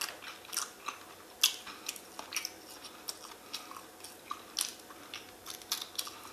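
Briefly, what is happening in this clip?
Close-miked eating of a fried chicken wing: biting and chewing, with irregular small crunches and wet mouth clicks.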